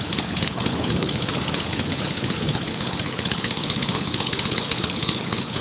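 Quad bike engines idling, a steady running noise with no pauses.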